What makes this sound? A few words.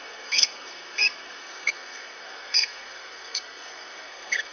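small animal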